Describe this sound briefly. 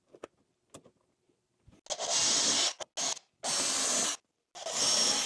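A few faint clicks as the metal repair strap is handled and set against the wood.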